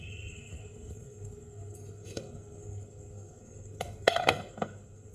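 Glass pan lid with a steel rim being set down on a metal pan: a tap about two and a half seconds in, then a cluster of clinks and knocks around four seconds in, over a faint steady hum.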